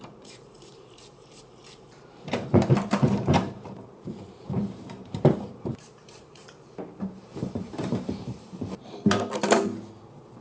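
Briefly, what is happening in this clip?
Metal military ammo can being wiped out with a cloth and handled: rubbing with knocks and clunks from the metal box and its lid, in four bouts with short quiet gaps between.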